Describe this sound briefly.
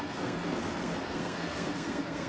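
Norfolk Southern diesel locomotive's air horn sounding a short blast.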